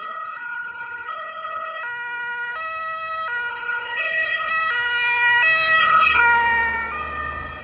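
German two-tone emergency-vehicle siren (Martinshorn) alternating high and low notes, each held under a second. It grows louder, then drops slightly in pitch and fades as the vehicle passes, over a faint engine rumble.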